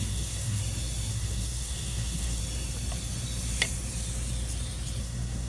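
Diluted muriatic acid fizzing against a seashell held in it with tongs: a steady soft hiss as the acid dissolves the shell's calcium carbonate and gives off gas bubbles. A single sharp click about three and a half seconds in.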